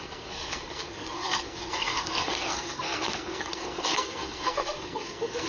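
A leafy tree branch rustling, with irregular crackles and snaps of twigs, as it is pulled down and worked by hand.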